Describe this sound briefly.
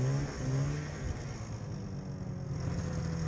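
Old Polaris snowmobile's two-stroke engine running under the rider's throttle, its pitch rising and falling again and again as it speeds up and eases off.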